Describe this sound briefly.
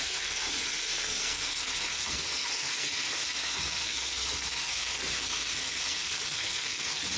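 Two whole fish sizzling steadily in very hot oil in a frying pan, with hot oil being spooned over them.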